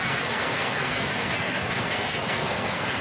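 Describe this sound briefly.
Intermodal freight train's cars rolling along the rails.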